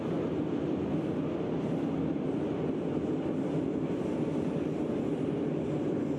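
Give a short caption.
Metro train running, heard from inside the car: a steady rumble of wheels and motors with a whine.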